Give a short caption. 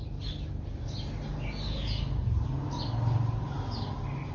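Small birds chirping.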